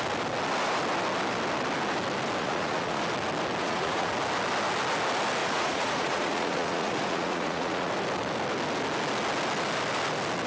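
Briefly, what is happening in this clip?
Steady in-flight helicopter noise, the engine and rotor din mixed with wind buffeting the microphone.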